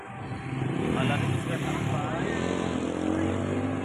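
A motor vehicle engine running close by, getting louder about a second in and staying loud, over people's voices.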